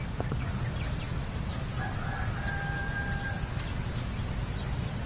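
A rooster crows once, faintly: a single long, level call that starts about one and a half seconds in and lasts about a second and a half. A few faint clicks sit over quiet background noise.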